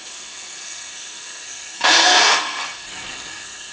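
A sudden short blast of compressed air from a pneumatic pigging line about two seconds in, lasting about half a second, over a faint steady hiss, as the line drives the pig back to its station.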